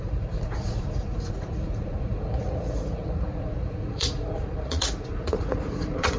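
Hardcover notebook being handled, with a few sharp snaps and taps in the second half as its elastic closure band is pulled and let go against the cover. A low steady hum runs underneath.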